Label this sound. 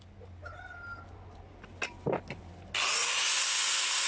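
angle grinder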